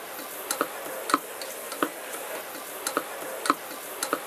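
Wooden spoon knocking against the side of a stainless steel saucepan while stirring, in sharp light knocks about every two-thirds of a second.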